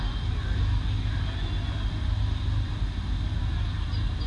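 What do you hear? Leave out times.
Demolition derby cars' engines running, a steady low rumble.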